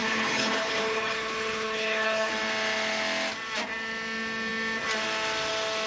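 RUF hydraulic wood briquette press running: a steady, pitched hum with a few sharp clunks. About three and a half seconds in, the hum dips briefly with a clunk.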